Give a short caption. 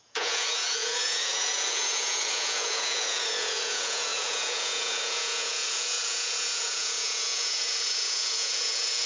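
Abrasive chop saw cutting through mild steel.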